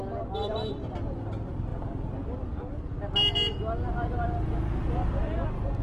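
Busy street-market din with people talking over a steady low traffic background. A horn gives two short toots about three and a half seconds in, the loudest sound.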